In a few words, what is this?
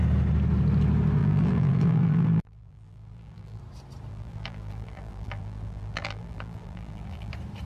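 motor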